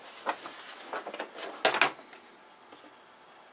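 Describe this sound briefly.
Irregular clicks, taps and rattles of hard objects handled on a wooden tabletop, in two busy spells with a quiet pause between them.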